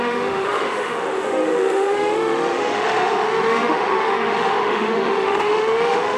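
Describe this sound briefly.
Several Ferrari Challenge race cars' V8 engines running hard on track, their overlapping engine notes dipping and climbing in pitch as the cars slow for corners and accelerate away.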